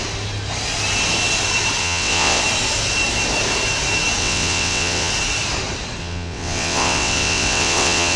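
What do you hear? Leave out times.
Makita DUB185 18V cordless blower running: a rush of air with a steady high-pitched fan whine.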